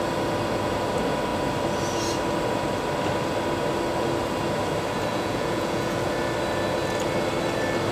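SBB Re 460 electric locomotive starting to pull away with its train, giving a steady hum with several steady tones over a wash of noise.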